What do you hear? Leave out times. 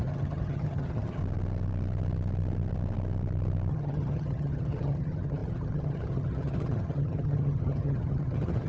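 City bus engine running under way, heard from inside the cabin as a steady low drone with road noise.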